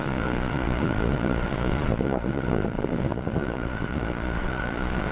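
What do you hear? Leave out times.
Wind noise on the microphone over a steady drone of ship machinery from a container ship and its tug passing close by, with a faint steady hum.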